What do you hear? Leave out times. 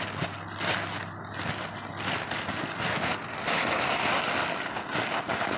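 Plastic courier mailer bag and plastic wrapping crinkling and rustling as a parcel is handled and opened by hand.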